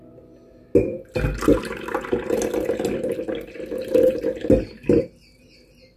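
Tea poured from a glass teapot into a glass cup: a running, splashing stream of liquid, with sharp glassy clinks as it starts, about a second in, and again near the end of the pour. A faint, high, repeated chirping follows in the last second.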